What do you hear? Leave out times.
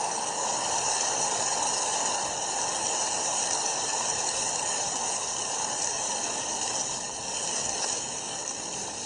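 A steady rushing hiss, like rushing air or water.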